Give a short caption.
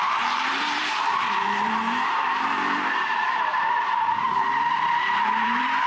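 Car tyres squealing continuously in one steady, high screech, as a car is driven sliding without a break.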